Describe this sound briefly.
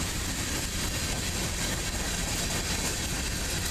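Freight train cars rolling past close by: a steady rumble of steel wheels on the rails as tank cars and gondolas go by.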